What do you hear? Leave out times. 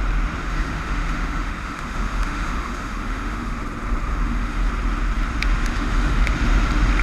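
Motorcycle engine running at a steady cruise over a gravel track, with wind rushing over the microphone and a few faint ticks.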